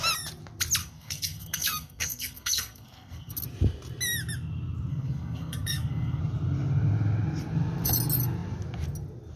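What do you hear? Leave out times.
A toddler's squeaky shoes squeaking with each step.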